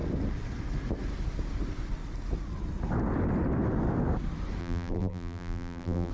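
Wind buffeting the microphone of a camera on a moving bicycle: a steady low rumble, with a louder gust a little past halfway.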